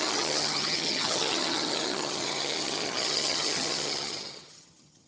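Hand-held propane gas torch running at full flame with a loud, steady rushing hiss for about five seconds, fading out when it is shut off. A single sharp click follows near the end.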